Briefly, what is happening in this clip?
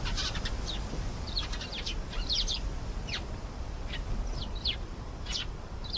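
Domestic canary singing: long runs of quick, high chirps and trills, broken by short pauses between phrases.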